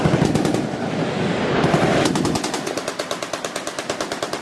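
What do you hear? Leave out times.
Machine-gun fire: long automatic bursts almost without pause, dropping off briefly a few times.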